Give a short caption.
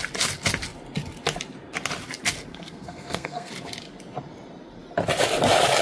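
Hands pressing moss and potting media in around orchid roots in a thin clear plastic pot. The plastic and the packing material rustle and crinkle on and off.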